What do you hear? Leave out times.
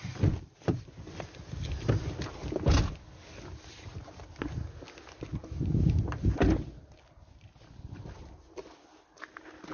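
Pickup truck cab doors opening and shutting.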